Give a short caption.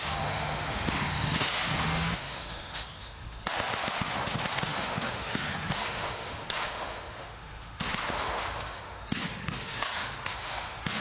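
Armoured vehicle engines running, one revving up, with rapid blank gunfire from machine guns and rifles.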